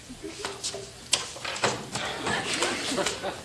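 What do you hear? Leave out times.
Wooden chairs being handled and moved on a stage floor: scattered knocks and clatter.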